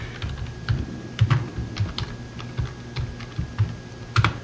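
Typing on a computer keyboard: irregular key clicks, with a sharper, louder click near the end.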